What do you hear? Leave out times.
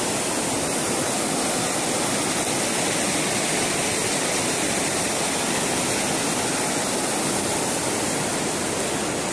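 A river full of water flowing fast: a steady, unbroken rush of water noise with no change in level.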